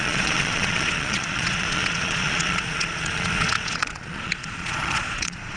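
Wet-road tyre hiss and wind on a 2006 Kawasaki KX450F four-stroke motocross bike, its engine eased off the throttle and running faintly underneath, with many sharp crackling clicks. The whole sound slowly fades away in the second half.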